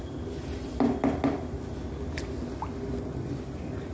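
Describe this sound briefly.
Soaked rice being scraped from a steel bowl into a pot of broth with a slotted spoon.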